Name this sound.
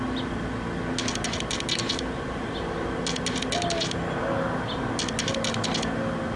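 makeup sponge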